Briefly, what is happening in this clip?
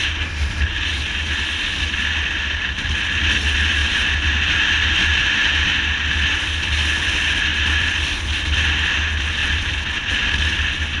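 Wind rushing over the microphone of a motorcycle riding at road speed, with the bike's engine underneath.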